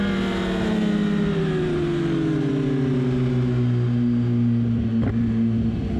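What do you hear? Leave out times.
BMW S1000RR inline-four engine running under way.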